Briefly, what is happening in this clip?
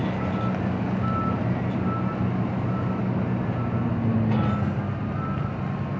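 Komatsu PC2000 mining excavator's diesel engine running under digging load, its drone stepping up and down in pitch as the work changes.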